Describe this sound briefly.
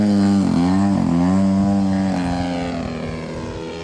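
Two-stroke petrol engine and propeller of a giant-scale radio-control model airplane in flight.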